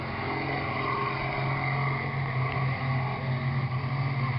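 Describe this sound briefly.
Diesel engines of racing combine harvesters running, a steady low drone.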